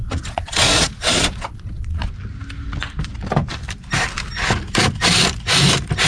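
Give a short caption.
Cordless impact driver running in several short bursts.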